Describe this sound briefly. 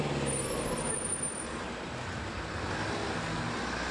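Steady road traffic noise: motor vehicles running past, with engine sounds rising and falling over a constant roar.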